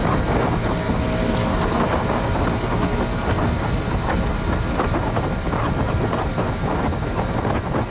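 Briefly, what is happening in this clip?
Honda CB150R's single-cylinder engine running at road speed, under heavy wind noise on the microphone.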